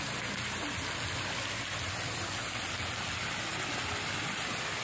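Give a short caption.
Steady, unbroken hiss of falling water.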